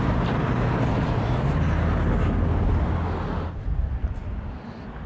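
Road traffic going past close by: a steady rush of tyre and engine noise that drops off sharply nearly four seconds in.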